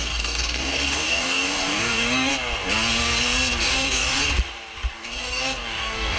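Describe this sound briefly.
Vintage motocross bike's engine revving up and falling back again and again as the rider works the throttle and gears, heard close from an on-bike camera with wind rumble.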